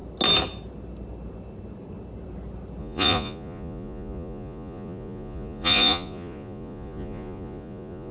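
Ice cubes dropped one at a time into an empty glass: three sharp clinks with a brief glassy ring, roughly every three seconds, the first the loudest.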